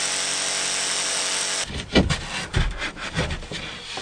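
Ryobi jigsaw running steadily as it cuts plywood, its motor whine holding one pitch, then stopping about two seconds in. It is followed by a run of irregular knocks and thumps as a plywood panel is handled and fitted.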